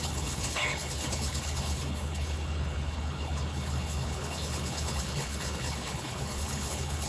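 Restaurant kitchen machinery running with a steady low mechanical hum.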